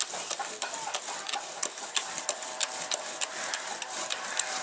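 Bow drill at work: a wooden spindle spun back and forth by a bow in a wooden hearth board, a faint rhythmic scraping with a tick about three times a second.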